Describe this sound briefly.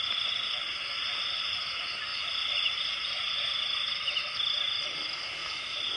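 Night insect chorus of crickets, a steady high chirring.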